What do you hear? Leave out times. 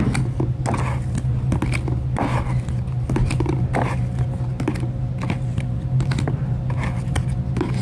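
Rigid Ultra Pro plastic card holders clicking and tapping against one another as they are handled and shuffled in a box, in irregular single clicks. A low steady hum runs beneath.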